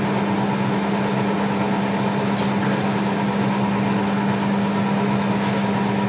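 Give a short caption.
Steady hum of running equipment: a low tone and a fainter higher whine over a bed of fan-like noise, with a few faint clicks scattered through it.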